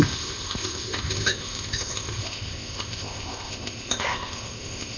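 Marinated chicken galbi sizzling on a hot tabletop griddle, a steady frying hiss with scattered light clicks of metal chopsticks, and a louder crackle about four seconds in.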